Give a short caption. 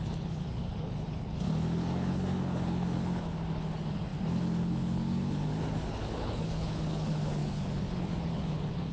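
SA250 racing kart's engine heard from the driver's seat, revving up and dropping back again and again as the kart accelerates and lifts off through a lap.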